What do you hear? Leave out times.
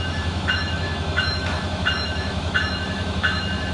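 Siemens Charger diesel locomotive running at the platform.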